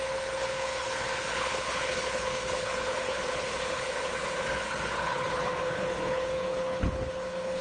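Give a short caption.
C&N Tractors tractor-mounted bug vacuum running as it moves along the beds: a steady whine over a constant rush of air and engine noise.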